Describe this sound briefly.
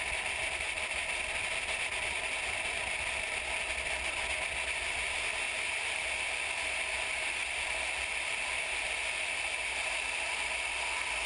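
Mercedes-AMG car driving at steady speed on a track: a constant drone of engine, tyre and wind noise picked up by a camera mounted on the hood, with no revving up or down.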